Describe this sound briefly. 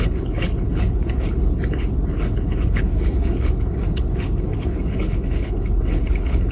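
Close-up chewing and mouth sounds of someone eating takeout green beans and rice with a plastic fork, with many small scattered clicks and scrapes, over a low steady hum.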